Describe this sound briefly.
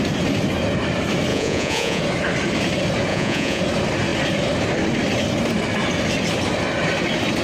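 Freight train cars rolling past: a steady rumble of steel wheels on rail with a repeated clickety-clack.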